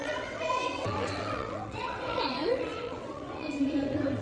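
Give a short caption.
Indistinct chatter of several voices, children's among them, with lively rising and falling calls, in a large indoor hall.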